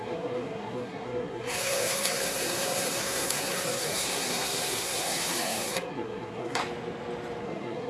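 Cordless drill spinning a coloured pencil inside a handheld pencil sharpener: a steady motor hum throughout, with a louder hissing stretch from about one and a half to five and a half seconds in as the blade shaves the pencil.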